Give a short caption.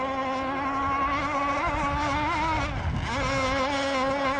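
Two-stroke gas engine of an RC rigger boat running at high speed with a steady, high-pitched whine.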